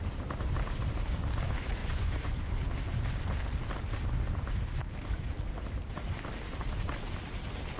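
Mountain bike riding fast down a leaf-covered forest trail: steady wind buffeting on the microphone over tyres rolling across dry leaves, with many small scattered clicks and rattles from the trail and the bike.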